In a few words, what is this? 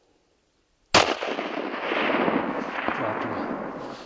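rifle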